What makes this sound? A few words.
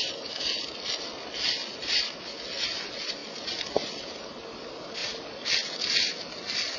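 footsteps in leaves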